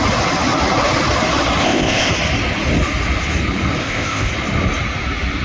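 Heavy diesel machinery running with a low rumble and a steady hiss that thins out about halfway through.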